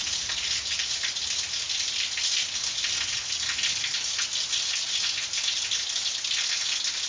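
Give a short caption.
Heavy monsoon rain pouring onto flooded ground, a steady, dense hiss of drops.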